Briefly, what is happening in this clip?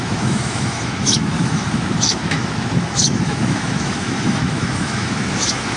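Sumitomo SH210 hydraulic excavator's diesel engine running steadily under working load while it digs and swings a bucket of soil.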